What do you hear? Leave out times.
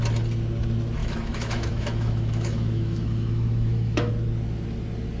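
An engine running steadily at idle, a low even hum, with a few sharp clicks and ticks from trimmer line being handled and wound onto a string trimmer head.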